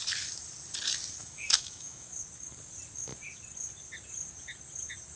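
Insects trilling in the grass: a high-pitched trill repeats in bursts of under a second over a steadier high buzz, with short lower chirps about twice a second. A single sharp knock about one and a half seconds in is the loudest sound.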